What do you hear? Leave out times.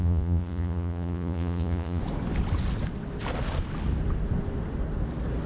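Wind buffeting the microphone in a loud, steady rush, over water splashing around a man wading and working a cast net in a shallow river.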